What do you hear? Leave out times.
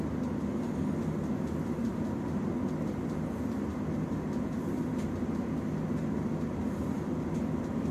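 Inside a 2015 Inekon 121 Trio streetcar standing still: a steady low hum from its onboard equipment and ventilation.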